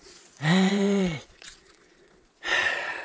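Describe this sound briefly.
A man's heavy breathing from exertion.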